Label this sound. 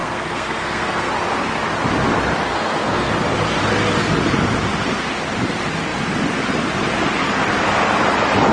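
fountain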